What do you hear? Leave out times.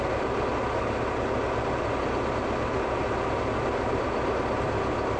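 John Deere tractor's diesel engine running steadily, with an even low pulse.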